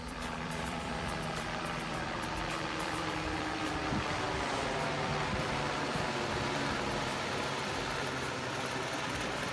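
Steady rush of ocean surf breaking on the beach, with a low even hum underneath.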